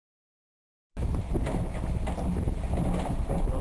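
Silence for about the first second, then a steady low diesel rumble of the JCB excavator's engine running, with wind on the microphone. A man's voice begins just before the end.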